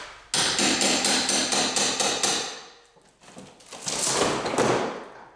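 Hammer striking the wooden frame of a boat in a fast run of blows, about six a second, for some two seconds while the old floor is knocked apart. A longer rough noise follows about three and a half seconds in, then a few knocks near the end.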